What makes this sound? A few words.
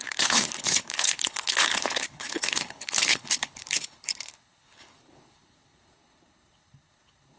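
card pack wrapper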